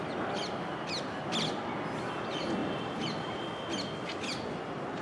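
Birds calling at dusk, a dozen or so short, sharp calls that fall in pitch, over a steady background din of city traffic.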